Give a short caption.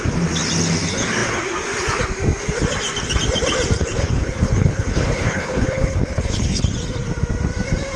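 Electric go-kart's motor whining, its pitch rising and falling again and again as the kart speeds up and slows down, over a constant rattling rumble of the kart and its tyres on the track.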